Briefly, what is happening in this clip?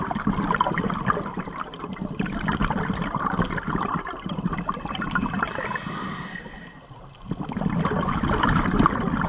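Scuba regulator exhalations heard underwater.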